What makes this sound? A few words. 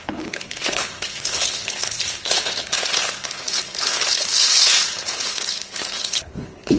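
plastic packaging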